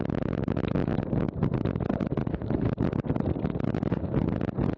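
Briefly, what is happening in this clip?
Bicycle tyres rolling over a loose stony track, with wind buffeting the action-camera microphone and scattered small rattles and ticks from the bike.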